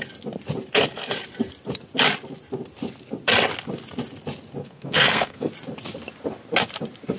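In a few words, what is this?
shovel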